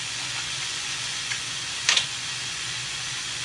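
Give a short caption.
Bean sprouts and pork sizzling in a frying pan on an induction hob, a steady hiss with a low hum underneath.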